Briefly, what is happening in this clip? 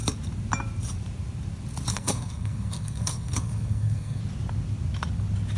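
Kitchen handling noises: scattered light clicks, clinks and crinkles throughout, over a low steady hum.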